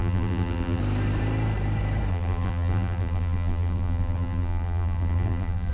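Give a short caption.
BMW R1200GS adventure motorcycle with its boxer-twin engine, running steadily at low trail speed.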